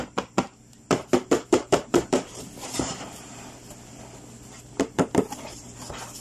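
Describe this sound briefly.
Fingernails tapping on toy-box packaging.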